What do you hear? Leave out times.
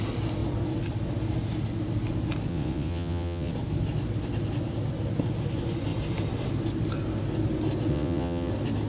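Pencil sketching on watercolour paper, a faint scratching as the line is drawn continuously, over a steady low hum.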